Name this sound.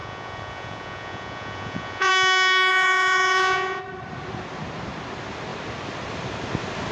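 passenger train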